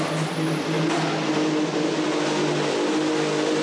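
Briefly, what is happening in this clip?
Supersports-class pulling tractor's engine running flat out under load as it drags the weight-transfer sled, with a high whine climbing steadily in pitch through the pull.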